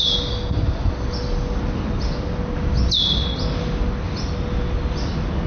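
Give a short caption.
Curió (chestnut-bellied seed finch), a black adult male, singing: a few faint short high notes.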